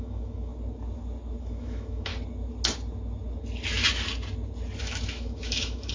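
Small handling noises over a low steady hum: two sharp clicks, then a couple of seconds of crinkling rustle from about three and a half seconds in as a paper cupcake liner is handled.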